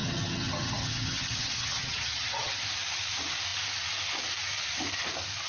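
Oats and vegetables sizzling in a metal kadai as a steel spoon stirs them, with a steady hiss and several light scrapes and taps of the spoon against the pan.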